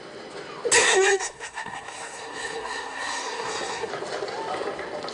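A woman laughing, with one short, loud burst of laughter about a second in, followed by steady background noise.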